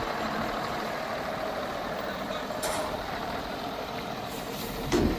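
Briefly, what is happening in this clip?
A vehicle engine running steadily.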